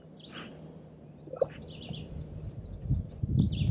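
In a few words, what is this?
wading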